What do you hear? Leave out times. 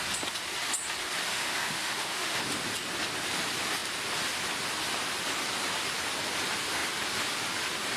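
Chili stem cutting machine and its conveyor running, heard as a steady, loud rushing noise.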